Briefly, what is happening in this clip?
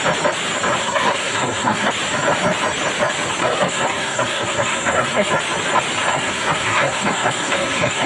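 Chenda melam: a massed ensemble of chenda drums beaten with sticks, with ilathalam hand cymbals clashing, in a loud, steady, dense stream of strokes. The cymbals give a continuous hiss over the drumming.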